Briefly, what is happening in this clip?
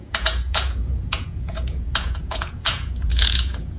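Ratchet wrench clicking on a bolt head on a motorcycle engine's cam plate.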